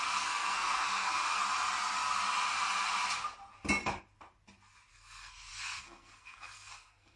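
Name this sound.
hair dryer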